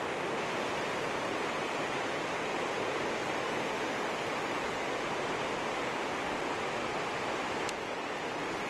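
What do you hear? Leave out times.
Steady rushing of a river flowing through a rocky gorge.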